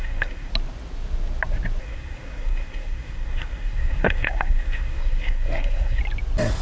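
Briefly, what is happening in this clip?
Wind rumbling on the microphone aboard a small aluminum fishing boat, with light knocks and clicks from gear and water against the hull.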